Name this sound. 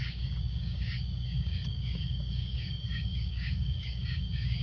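insects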